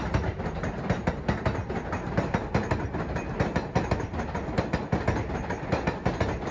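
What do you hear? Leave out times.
R188 subway train on the elevated Flushing Line running past, its wheels clattering over rail joints and the steel structure in a rapid rattle.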